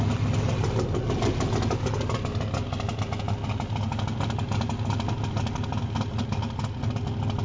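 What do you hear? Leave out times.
A street drag car's engine running loud and steady for most of the time.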